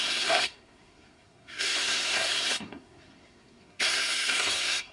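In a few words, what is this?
spray can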